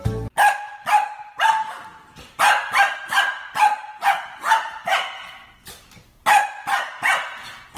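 A small white fluffy dog barking over and over, short sharp yapping barks two or three a second, with a brief pause about five and a half seconds in.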